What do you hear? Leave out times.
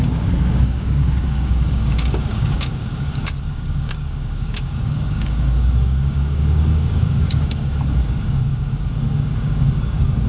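Car interior while driving: a steady low rumble of engine and road noise.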